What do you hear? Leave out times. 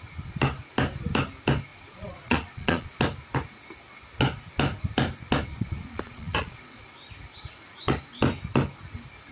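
Hammer strikes in quick runs of several blows, with short pauses between the runs, over a faint steady high-pitched tone.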